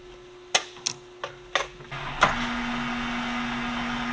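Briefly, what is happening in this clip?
A few sharp metal clinks as a center drill is fitted into a drill chuck.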